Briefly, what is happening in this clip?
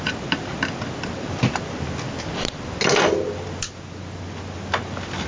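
Scattered light clicks and knocks of hands handling an opened battery charger's metal case, wiring and front panel.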